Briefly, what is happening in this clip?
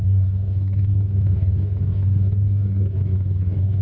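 Dirt-track race car's engine heard from inside the cockpit, idling steadily.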